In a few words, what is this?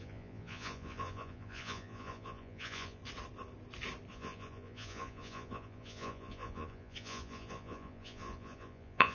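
grinding stone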